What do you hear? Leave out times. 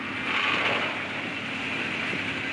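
Toyota Sequoia's 4.7-litre V8 engine idling steadily.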